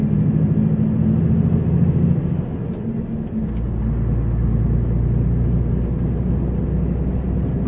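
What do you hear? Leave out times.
Scania 113 truck's diesel engine running under way, a low steady drone heard inside the cab.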